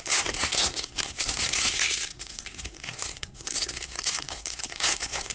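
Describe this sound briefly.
Foil trading-card pack wrappers crinkling and tearing as packs are opened and handled, in repeated irregular bursts.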